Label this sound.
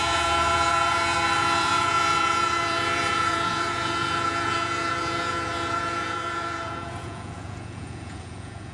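train horn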